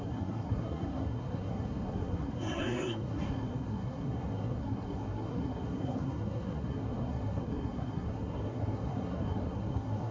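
Steady low rumble of engine and tyres inside a moving car's cabin, with a brief short sound about two and a half seconds in.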